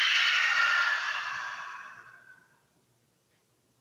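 A woman's forceful exhale through the mouth, a breathy rush that is strongest at the start and fades away over about two and a half seconds. It is a breath-work exhale, pushing out as much air as quickly as possible while bowing forward.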